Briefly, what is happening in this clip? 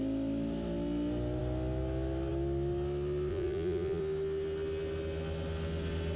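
Ducati Panigale V4 R's 998 cc V4 engine heard from the bike itself.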